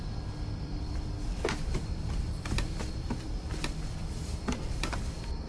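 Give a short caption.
Footsteps on stone stairs: sharp clicks of shoes at an uneven pace as a person climbs, over a low steady hum.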